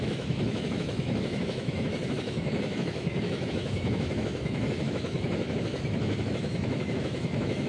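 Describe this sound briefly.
Diesel locomotive of a long container freight train approaching and passing.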